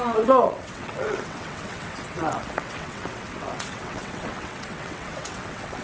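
Steady hissing background noise with faint scattered ticks, under a brief voice at the start.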